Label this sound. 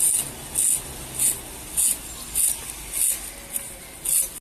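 kitchen knife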